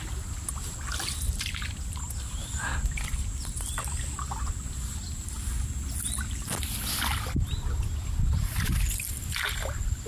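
Single wooden hand paddle dipping and pulling through still canal water from a small paddled boat: soft splashes and drips, with a few sharper knocks and splashes in the second half.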